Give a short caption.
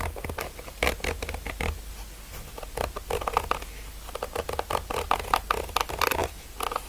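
Fingernails slowly scratching a black fabric-covered Polaroid sunglasses case, raking its zipper teeth and woven textured surface in a steady run of short rasping strokes.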